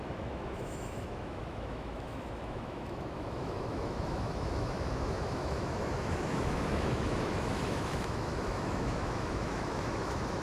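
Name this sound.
ocean surf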